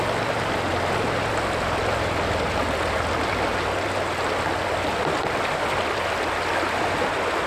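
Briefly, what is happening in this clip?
Shallow stream running over a stony bed, a steady rush of water, with a few light clicks and taps now and then.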